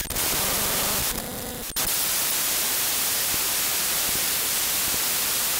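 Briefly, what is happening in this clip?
Loud, steady hiss of static.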